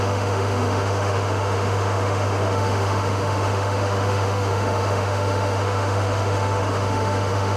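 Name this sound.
milling machine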